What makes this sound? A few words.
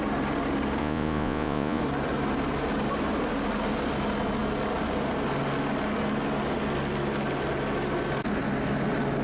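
engine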